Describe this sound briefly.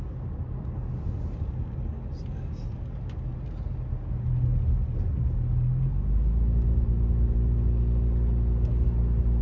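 Car engine droning with the defroster fan blowing and tyres on a wet road, heard from inside the cabin.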